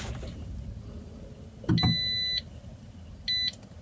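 Toyota RAV4 EV dashboard chime as the car is switched back on into Ready: a click about two seconds in, then a high beep lasting about half a second, and a shorter beep near the end. This is part of cycling the car off and on to clear a check-EV-system warning.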